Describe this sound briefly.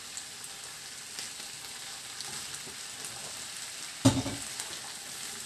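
Raw potato sticks and pork frying in a pan over high heat, with a steady sizzle and small clicks as they are stirred with a wooden spatula.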